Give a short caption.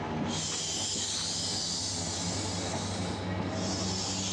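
Passenger train rolling slowly past at close range with a steady low running hum.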